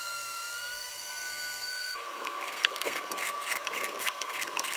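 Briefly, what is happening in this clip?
A random orbital sander with a vacuum hose attached runs with a high whine whose pitch wavers as it is pressed into a painted wooden leg, sanding off latex paint.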